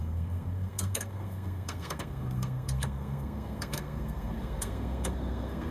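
Sharp metal clicks, scattered about once a second and some in quick pairs, from a hand wrench working the bolts of a rear disc brake caliper. A steady low engine hum runs underneath.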